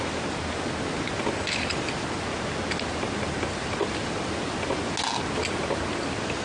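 Small brass parts of an Optimus 1200M lantern's pressure-pump plunger clicking and clinking in the fingers as the pump plate is taken apart. A few faint scattered clicks, with the loudest little clatter about four and a half seconds in.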